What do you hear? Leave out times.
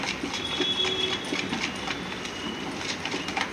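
Chocolate cake batter being stirred by hand in a plastic mixing bowl: a steady run of quick clicks and scraping.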